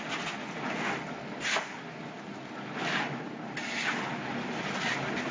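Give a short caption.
Portable drum concrete mixer running steadily.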